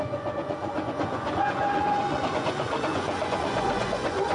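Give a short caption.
A Ravenglass and Eskdale Railway miniature train running close by.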